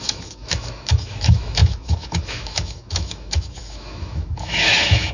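Paper pages being handled in a disc-bound planner: a scattering of small clicks and taps, then a brief paper swish about five seconds in.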